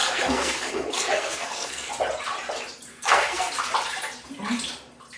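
Bathwater splashing and sloshing in a plastic tub as a hand scoops it over a cat's back, with one louder splash about three seconds in; the splashing dies away near the end.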